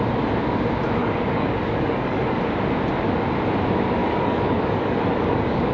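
Steady engine and road noise heard inside the cab of a Hino tractor unit cruising at highway speed, with a faint steady hum running through it.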